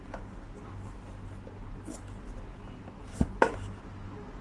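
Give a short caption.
A stainless steel lunchbox and a plastic spoon being handled.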